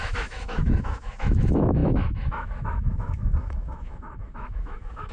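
Hunting bird dog panting hard in a fast, even rhythm after a retrieve.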